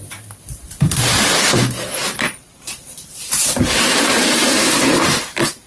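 Freshly spun laundry being pulled by hand out of a front-loading washing machine drum: two stretches of fabric rustling and dragging against the drum and door seal, with a few light knocks.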